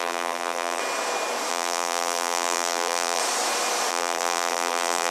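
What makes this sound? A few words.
subway train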